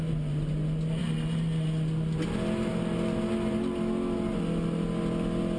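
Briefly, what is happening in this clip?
Hyundai Excel race car's four-cylinder engine at racing speed, heard from inside the cabin. It is held high and steady.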